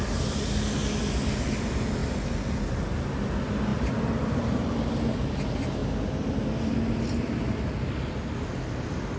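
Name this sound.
ambient rumble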